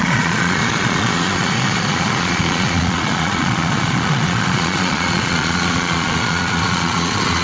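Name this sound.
combine harvester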